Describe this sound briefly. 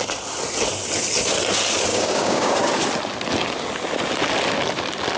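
Whole shelled corn poured from sacks, rattling into a metal deer feeder.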